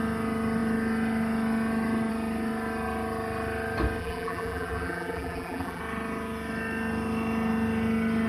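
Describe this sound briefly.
Steady hum of a hydraulic baler's power pack, an electric motor driving the hydraulic pump, idling as it runs.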